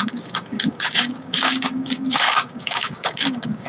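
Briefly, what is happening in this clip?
Foil wrapper of a football trading card pack being torn open and crinkled as the cards are slid out: a quick run of crackling rips and rustles.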